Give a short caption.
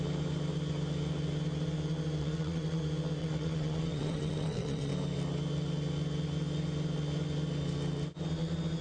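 Quadcopter's four brushless outrunner motors spinning 10x4.5 props in flight: a steady, loud multi-tone hum.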